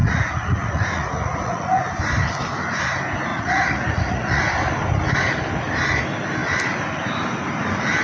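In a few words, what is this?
crow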